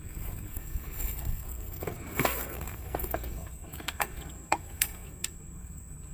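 Scattered light clicks and knocks of fishing gear being handled in a small boat, with a few sharper ticks about four and a half seconds in, over a low steady rumble.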